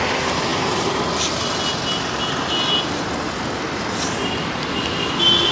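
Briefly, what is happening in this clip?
Steady road traffic noise with a vehicle passing.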